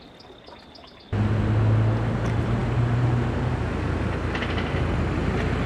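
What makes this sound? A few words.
vehicle engine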